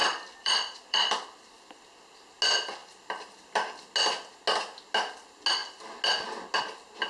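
Metal spoon knocking and scraping round an enamel bowl while mixing mashed potato with a beaten-in egg. The strokes come about twice a second with a short pause about half a second in, and each leaves the bowl ringing briefly.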